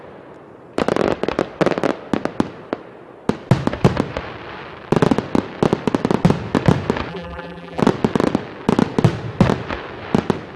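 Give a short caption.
Aerial fireworks bursting overhead in a steady run.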